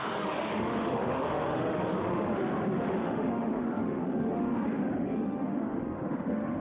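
Low-flying fighter jet passing by. Its loud jet engine noise falls steadily in pitch as it goes past.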